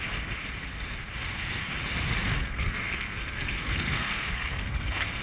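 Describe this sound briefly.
Strong wind buffeting the microphone of a camera on a sea kayak, with water sloshing and splashing against the hull as it is paddled through choppy water.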